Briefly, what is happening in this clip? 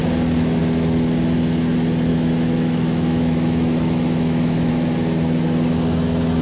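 Single-engine light aircraft's propeller engine running steadily at high power during the takeoff and initial climb, heard from inside the cockpit.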